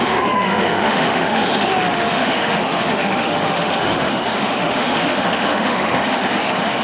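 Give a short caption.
Steady rushing of wind and surf.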